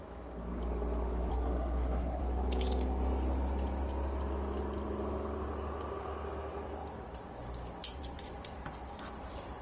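Small metal clicks and clinks of an L-shaped hex key working the cylinder screws of an O.S. FF-240 Pegasus model engine's crankcase, with a brief scrape about two and a half seconds in and a sharp click near the end. A steady low hum sits underneath, swelling about half a second in and slowly fading.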